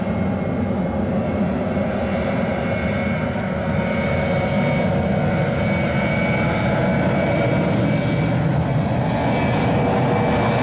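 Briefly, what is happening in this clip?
Boeing 737 jet engines spooling up to takeoff power.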